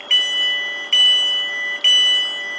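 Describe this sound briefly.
Class 450 Desiro electric multiple unit's door warning sounding three long beeps, each two high tones together, over a steady high whine.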